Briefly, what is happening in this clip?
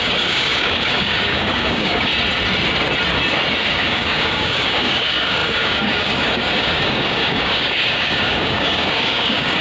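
Passenger train rolling along a station platform, heard from an open doorway of one of its coaches: a steady, even running noise of the wheels on the rails.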